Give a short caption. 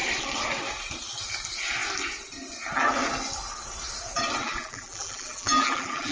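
Onions and ginger-garlic paste sizzling in hot oil in an aluminium kadai, stirred with a metal spatula that scrapes against the pan.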